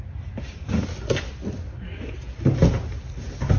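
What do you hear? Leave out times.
Cardboard boxes being thrown and pushed into a vertical baler's loading chamber.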